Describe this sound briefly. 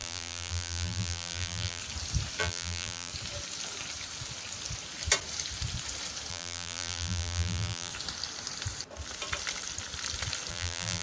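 Marinated chicken pieces sizzling as they shallow-fry in a little oil in a nonstick pan, with a spatula scraping and turning them now and then.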